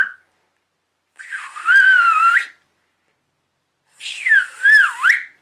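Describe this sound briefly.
A man doing a loud fingerless whistle with his tongue and lower lip against his teeth, no fingers in the mouth. It comes as four short blasts and one fainter one, each bending down and back up in pitch, with a breathy rush of air around them.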